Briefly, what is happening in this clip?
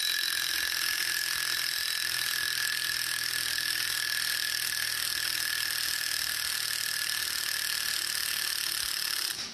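A power tool running steadily as it turns the forcing screw of a homemade gear puller, drawing the drive gear off a Bendix air compressor.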